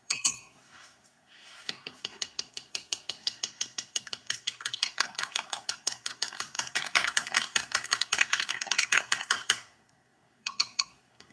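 Wooden chopsticks beating raw eggs in a glass bowl. A ringing clink on the glass comes about half a second in, then rapid, even clicking of the chopsticks against the bowl for about eight seconds, and a couple more clinks near the end.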